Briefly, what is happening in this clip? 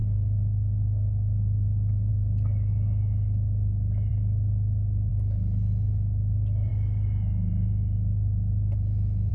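Steady low rumble of an idling car heard from inside the cabin.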